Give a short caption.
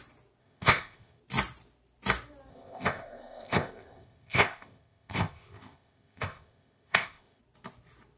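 Kitchen knife chopping cilantro on a plastic cutting board.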